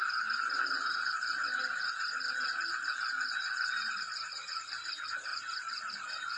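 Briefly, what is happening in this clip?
Steady night chorus of frogs and insects.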